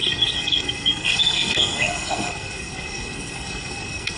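High-pitched chirping of wild birds or insects among the trees, dying away after about a second and a half, with two sharp clicks, one about two seconds in and one near the end.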